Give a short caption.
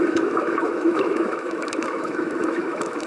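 Muffled, steady sloshing water noise picked up by a camera held underwater, with faint scattered clicks.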